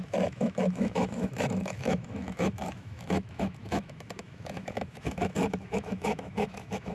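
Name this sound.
sickle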